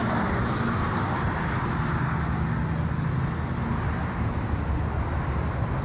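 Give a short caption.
Road traffic going by, a steady rush of tyres and engines that slowly fades.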